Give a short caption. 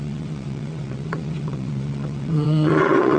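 A steady low hum of several pitches together, from machinery in the room, runs throughout.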